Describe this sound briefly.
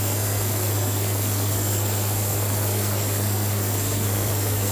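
Steady drone of a KC-130J Hercules's four turboprop engines and propellers heard inside the cabin: a strong low hum with an even hiss over it.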